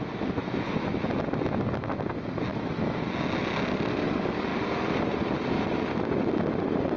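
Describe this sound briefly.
KTM 990 SMT motorcycle's V-twin engine running while riding, its pitch rising and falling, with wind rushing over the microphone.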